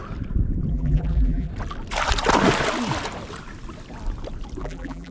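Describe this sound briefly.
Wind buffeting the microphone and water around a small fishing boat, a steady low rumble.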